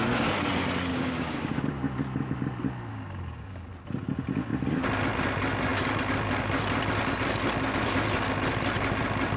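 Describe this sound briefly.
Snowmobile engines running after a cold start.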